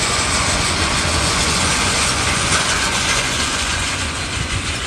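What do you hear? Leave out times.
Jet engines of an Airbus A330-243, its twin Rolls-Royce Trent 700 turbofans, running at taxi power.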